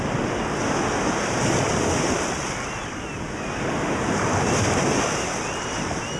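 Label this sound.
waves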